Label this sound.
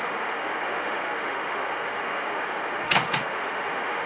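car door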